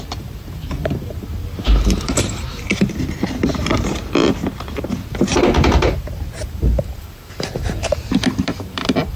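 Scattered clicks and knocks of hands working at a plastic weatherproof outlet box and its cables, with a few louder clusters of handling noise about one and a half, five and a half and eight and a half seconds in.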